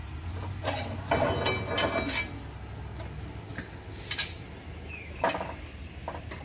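Metal clinks and taps of a hand tool working on the forward exhaust mount as it is loosened: a quick run of ringing clinks about one to two seconds in, then a few single clinks.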